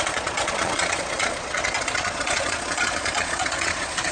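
Antique Parrett tractor's engine running at low speed, with a dense, uneven clatter of sharp knocks as the tractor moves off on its steel wheels.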